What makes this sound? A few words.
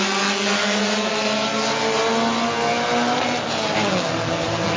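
race car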